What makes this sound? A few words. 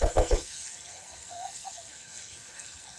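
dove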